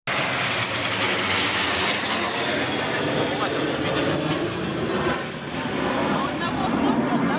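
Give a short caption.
Steady rushing noise of a formation of smoke-trailing jet aircraft flying over.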